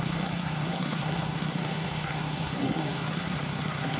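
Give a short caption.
Hero Glamour 125's air-cooled single-cylinder four-stroke engine running warm at a fast idle. Its speed climbs from about 2,500 to about 4,000 rpm as the carburettor air screw is turned to find the highest-idle point, which sets the mixture for better mileage.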